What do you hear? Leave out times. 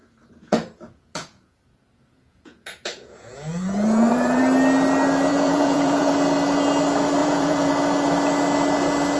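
A few clicks and knocks.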